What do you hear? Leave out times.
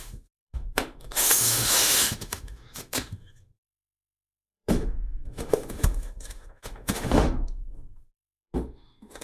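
Sealed cardboard shipping case being opened by hand.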